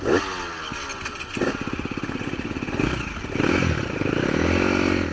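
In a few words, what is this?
motorcycle engine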